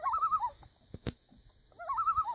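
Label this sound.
loon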